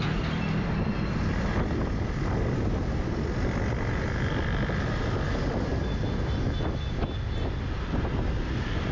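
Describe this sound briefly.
Steady wind buffeting the microphone of a camera moving along a street, over the rumble of engines and tyres from motorbike traffic.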